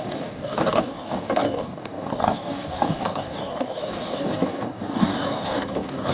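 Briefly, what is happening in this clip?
Scale RC rock-crawler truck grinding its way up a rocky trail: electric motor and gearbox whirring on and off, with clicks and knocks from tyres and chassis on the rocks.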